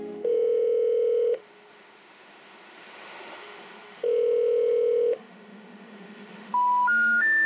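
Telephone signal tones: two long, steady ringing tones a few seconds apart over faint hiss, then three short beeps climbing in pitch, the special information tone of a call that cannot be completed.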